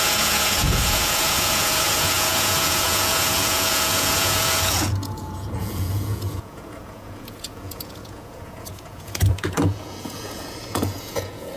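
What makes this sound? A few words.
drill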